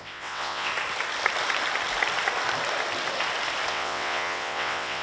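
Audience applauding, the clapping coming up in the first second and easing off slightly near the end.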